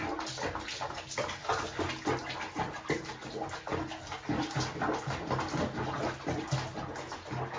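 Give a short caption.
Water splashing and sloshing in a basin of sudsy bathwater as a wet cat sits and moves in it, in quick irregular splashes.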